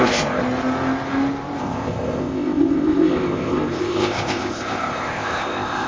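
Car engine heard from inside the cabin during track driving, pulling hard with its pitch rising and dropping back sharply twice, about two and four seconds in, over a steady rush of wind and road noise.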